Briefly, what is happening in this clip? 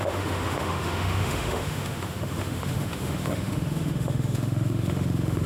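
Ride noise from a bicycle on a rough, wet street.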